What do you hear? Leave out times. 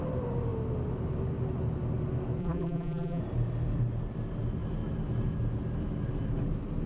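John Deere 6230 tractor's turbocharged diesel engine running steadily under way, heard from inside the cab. Several times a turbo whistle slides down in pitch as it spools down.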